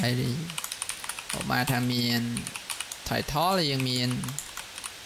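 Computer keyboard typing, quick key clicks throughout, densest in the last second or so. Over it a voice makes three drawn-out sounds with no words, about half a second to a second each.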